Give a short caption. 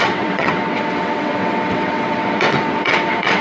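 Perforated metal skimmer knocking and scraping against a pan while stirring onions frying in ghee: about ten sharp clinks in irregular clusters, over a steady background hum.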